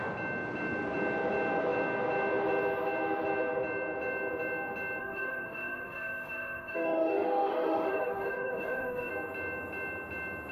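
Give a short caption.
Grade-crossing warning bell ringing steadily while the approaching CP ES44AC locomotive sounds its multi-note horn in several long blasts, each drawn-out.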